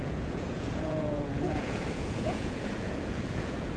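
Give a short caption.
Sea waves and surf washing below, with wind buffeting the microphone in a steady rushing noise.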